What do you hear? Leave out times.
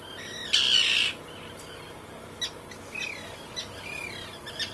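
Wild birds calling outdoors.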